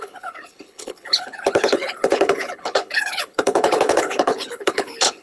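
Rapid strings of sharp knocks from pallet boards being struck while they are tapped together into a doweled tabletop joint. There are two fast bursts, about one and a half and three and a half seconds in, and a few single knocks after.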